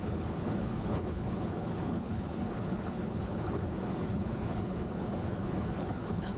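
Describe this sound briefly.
Steady road and tyre noise inside the cabin of a 2011 VW Tiguan SEL 4Motion cruising at highway speed, an even hum with no sudden events.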